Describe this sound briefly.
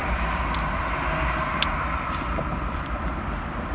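Steady low rumble inside a car, with scattered sharp clicks as food is handled and eaten.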